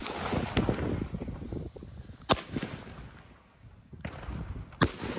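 Funke Iskra Line Siemanko Sredni salute bomb tube firing: a series of sharp bangs as shells launch and burst as salutes. Three stand out, about two and a half seconds apart, and the middle one is the loudest. Crackle and rumble fill the gaps between them.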